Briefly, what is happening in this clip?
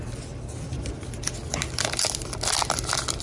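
A trading card pack's plastic wrapper being torn open and crinkled by hand.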